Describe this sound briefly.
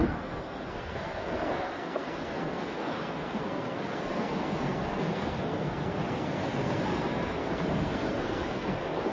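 Rushing whitewater of an artificial slalom channel heard from a kayak running down the rapids, with wind buffeting the microphone.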